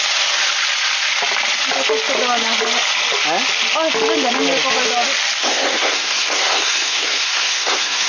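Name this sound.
frying onions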